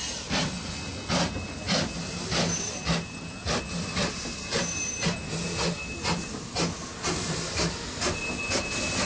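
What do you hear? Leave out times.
A10 No. 6, an 1865 Neilson-built tank steam locomotive, pulling away with its train: exhaust chuffs and hissing steam.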